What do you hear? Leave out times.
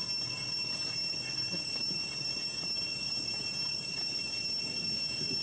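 Steady high-pitched insect drone that holds one unchanging pitch throughout.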